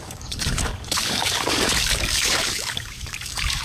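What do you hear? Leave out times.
Crappie and white bass on a metal chain stringer splashing in shallow water, with water pouring and trickling off them as they are dunked and lifted.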